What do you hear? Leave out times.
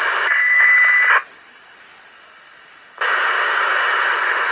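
Static hiss from a 2-metre FM amateur radio receiver, cutting in and out.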